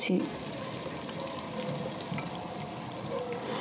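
Sliced onions and bay leaves frying in hot oil in a pot: a faint, steady sizzle.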